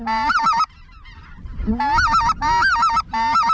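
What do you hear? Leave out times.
Specklebelly (greater white-fronted goose) calling: a near-continuous run of short, high yelps and cackles, broken by a few brief pauses.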